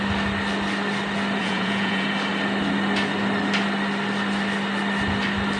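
A steady low electrical hum over an even hiss, with a few faint ticks partway through, as a duster is wiped across a whiteboard.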